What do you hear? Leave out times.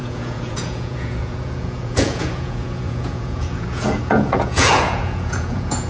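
Parts and tools being handled in an engine bay.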